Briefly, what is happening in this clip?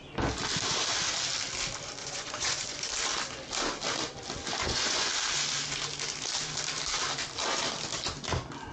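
A stack of paper and chrome baseball trading cards being handled, dealt off one at a time and squared up on a mat. The cards make crinkling, rustling swishes with frequent sharp clicks and taps.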